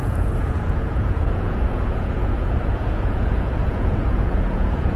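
Steady rush of distant freeway traffic with a constant deep rumble, unbroken throughout.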